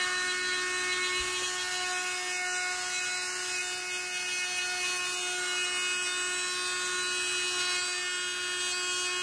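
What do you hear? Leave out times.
A cheap handheld rotary tool, mounted as the spindle of a homemade CNC mill, running at high speed with its bit cutting into a block of wood. It makes a steady high whine of several fixed tones.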